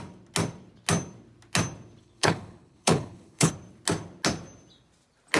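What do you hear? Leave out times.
Hammer driving nails into wooden shed rails.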